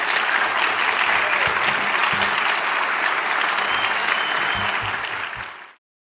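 A large audience applauding with a steady, dense clapping that fades in the last second and then cuts off abruptly.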